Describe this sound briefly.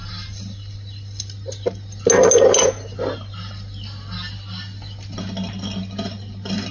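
Scattered light clicks and clinks of small objects being handled, over a steady low hum.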